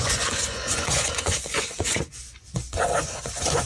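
Loose papers and cardstock being handled and shuffled: short rustles with light taps and clicks, pausing briefly a little past the middle.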